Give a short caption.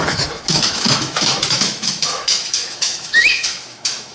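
A dog and a person moving quickly about a house with phone handling noise: a run of scuffs, taps and knocks.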